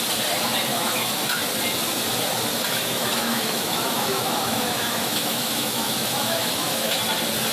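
Diced meat sizzling steadily on a steel teppanyaki griddle as a chef chops and turns it with two metal spatulas, with a few light clicks of the blades against the plate.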